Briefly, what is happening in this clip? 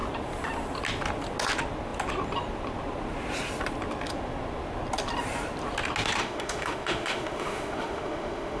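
Computer keyboard typing: isolated keystrokes and short runs of a few strokes.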